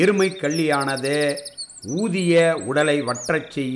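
Small birds chirping in the background: thin high-pitched repeated calls, with a fast trill of short notes from about half a second in lasting roughly a second. A man's voice talks over them.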